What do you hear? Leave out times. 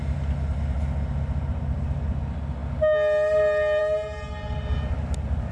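D19E diesel locomotive's engine running with a steady low drone as it rolls slowly.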